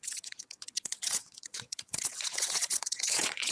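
Shiny plastic baseball-card pack wrapper crinkling and crackling as it is handled and torn, a dense run of crackles that is busiest in the second half.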